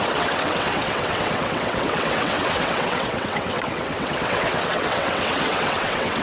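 Wind and small waves washing on a shallow, rocky seashore: a steady rushing noise that cuts off suddenly near the end.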